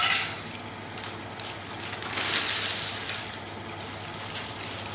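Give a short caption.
A sharp clink.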